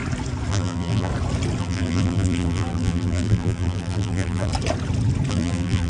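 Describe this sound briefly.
Sea water lapping and trickling at the shoreline, a steady watery wash with small splashes.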